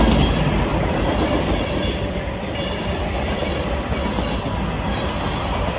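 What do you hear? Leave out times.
Freight cars of a mixed train rolling past at speed.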